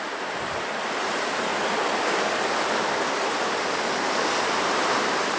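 Steady rushing sound of sea surf, fading in at the very start.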